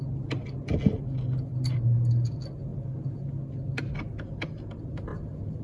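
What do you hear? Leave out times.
Light clicks and small rattles of hands handling an electric scooter's brake lever and feeding its wire and plug through the handlebar, over a faint low hum.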